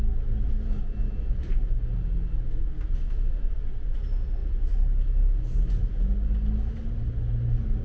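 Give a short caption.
Road traffic: a steady low rumble.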